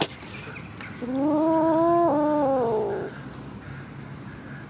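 Black-and-white kitten meowing once: a single drawn-out call of about two seconds that rises and then falls in pitch. A short sharp click comes just before it, near the start.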